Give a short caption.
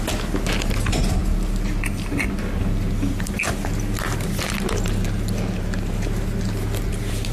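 A tabby cat crunching dry kibble: irregular short crunches and clicks as it bites and chews the pellets.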